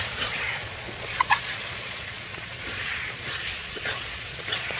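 Metal spatula stirring and scraping thick masala paste that is frying in a steel kadai, with a faint steady sizzle and a few light scrapes. A short animal call about one and a half seconds in.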